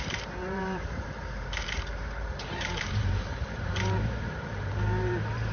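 Short pitched animal calls repeated roughly once a second from the struggle over the topi kill, with a few sharp clicks and a steady low hum underneath.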